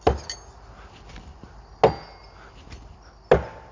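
Three throwing axes striking a wooden target one after another, about a second and a half apart; each hit is a sharp thwack followed by a brief metallic ring.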